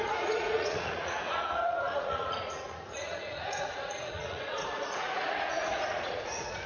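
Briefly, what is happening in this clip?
Basketball bouncing on a hardwood gym floor during play, under continuous shouting and calling from players and the bench, echoing in a large gymnasium.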